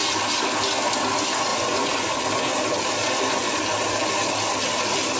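Flushometer toilet flushing: a steady rush of water into the bowl at a supply pressure still a little too high.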